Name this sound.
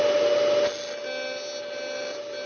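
TIG welder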